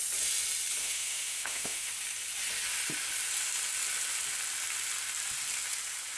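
Marinated chicken pieces dropping into a hot pan of fried onions and spice masala in coconut oil, breaking into a steady sizzle just after the start. A few soft knocks as pieces land, around one and a half and two and a half seconds in.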